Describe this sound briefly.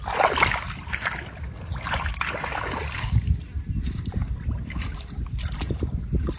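Water splashing and sloshing as a person wades through a shallow pond.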